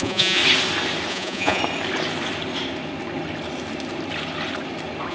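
A loud burst of static cuts off abruptly about a quarter second in. Then the steady rushing of a commercial gas wok burner under a hot wok, with light liquid hiss and a few faint clicks.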